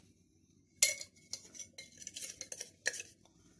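A metal spoon clinking and tapping against a container while spices are measured out: a few sharp clinks about a second apart, with lighter tapping and rattling between.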